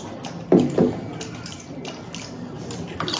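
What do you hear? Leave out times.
Close-miked eating: a steady run of crunching, chewing and mouth clicks as pani puri shells and chicken lollipops are eaten.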